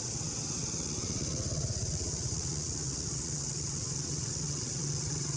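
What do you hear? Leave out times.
Motorcycle engine running steadily, a low continuous hum, under a loud steady high-pitched hiss.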